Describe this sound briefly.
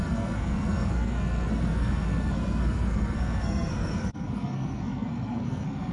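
Electric train running, heard from inside the front cab: a steady low rumble of motors and wheels on the rails.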